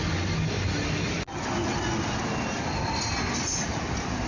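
City street traffic noise: a steady, loud rumble of passing vehicles, with a short dropout about one and a half seconds in.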